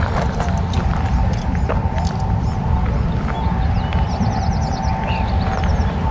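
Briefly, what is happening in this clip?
Outdoor ambience at the water's edge: wind rumbling on the microphone, with a faint steady hum and scattered light clicks and taps as a lure is cast and reeled in on a spinning rod.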